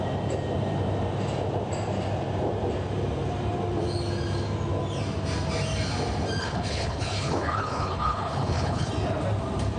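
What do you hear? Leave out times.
Interior running noise of a Hanoi Metro Line 2A train on elevated track.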